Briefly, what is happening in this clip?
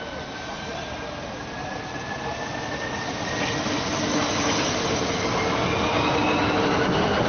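Southeastern Class 395 'Javelin' electric multiple unit running into the platform, its motors giving thin whining tones that glide upward while the wheels rumble on the rails. It grows steadily louder as it draws alongside.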